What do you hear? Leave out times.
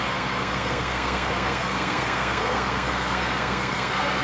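Diesel engine of a tracked excavator running steadily.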